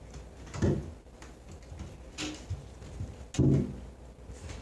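A few hollow thumps on a bathtub as a kitten pounces and lands in the empty tub. The loudest comes about three and a half seconds in.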